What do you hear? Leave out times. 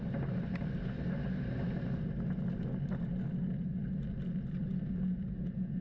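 Dirt-track race car engine running with a loud, steady drone, and a hiss over it that cuts in and out abruptly several times.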